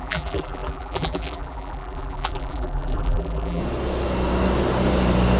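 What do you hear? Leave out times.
Handling noises as electrical wire is unspooled from a reel and pulled through, with scattered sharp clicks.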